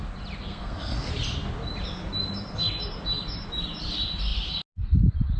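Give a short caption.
Small songbirds chirping and twittering over a low rumble.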